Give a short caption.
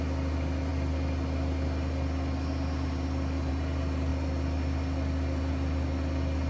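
AEG Öko-Lavamat 76740 front-loading washing machine in its final spin, set to 1600 rpm: the drum and motor run at a steady high speed, a constant drone with a steady low hum that neither rises nor falls.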